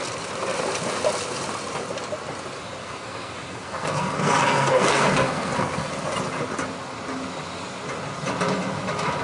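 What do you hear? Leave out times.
Cat 329E hydraulic excavator running under load as its bucket digs and scrapes through broken concrete rubble, with several loud clattering crashes of concrete chunks.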